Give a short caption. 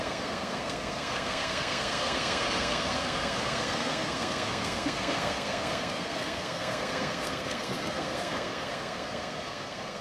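Steady roar of breaking ocean surf.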